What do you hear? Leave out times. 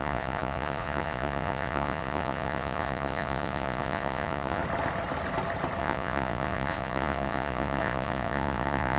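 Motorcycle engine idling and running slowly and steadily.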